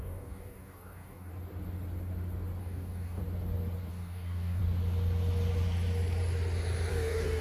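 XPT diesel power car approaching, its engine giving a low, steady drone that grows louder as the train nears.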